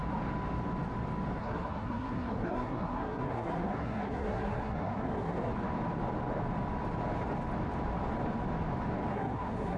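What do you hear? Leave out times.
Kintetsu 5200 series electric train running at speed, heard on board.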